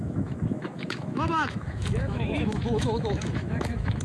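Players shouting and calling out during an outdoor cricket game, with a drawn-out call about one and a half seconds in. Sharp knocks come about a second in and again near three seconds.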